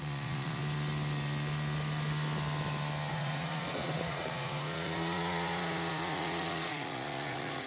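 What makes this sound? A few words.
earth auger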